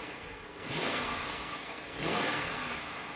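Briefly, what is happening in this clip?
BMW M62TU V8 engine idling steadily, running on all eight freshly replaced ignition coils.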